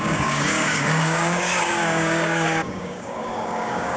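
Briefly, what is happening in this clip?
Rally car engines revving hard through a bend.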